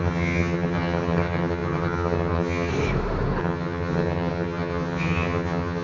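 Steady rushing noise of gym ventilation with a low hum under it, broken by three short hisses about every two and a half seconds.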